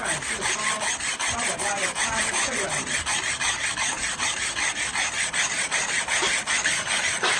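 Grill pumice stone scrubbing a greasy grill, a dry, gritty rasp in rapid, even back-and-forth strokes, several a second, as it grinds off the grease.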